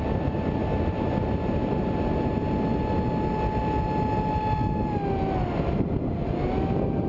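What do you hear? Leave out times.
Multiplex FunJet model jet's electric motor and pusher propeller whining steadily in flight, with wind rushing over the microphone.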